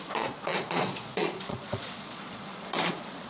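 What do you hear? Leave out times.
Metal spatula clacking against a large steel tantuni pan.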